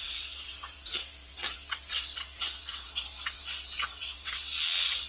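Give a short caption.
Close-miked chewing of a chocolate cereal snack in milk.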